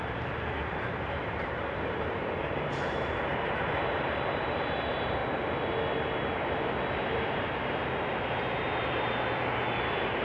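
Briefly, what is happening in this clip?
A British Airways Boeing 747-400 taxiing, its four Rolls-Royce RB211 turbofan engines at low taxi power: a steady jet rush with several high whining tones.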